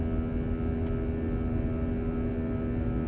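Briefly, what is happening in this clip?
Airbus A321 jet engines and airflow heard inside the cabin during the climb after takeoff: a steady, loud roar with a hum of several held tones on top.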